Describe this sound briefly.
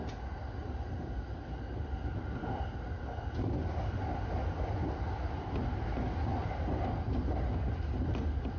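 JR E233-series electric train running along the line, heard from inside the train: a steady low rumble of wheels on rail, with a few sharp clicks scattered through it.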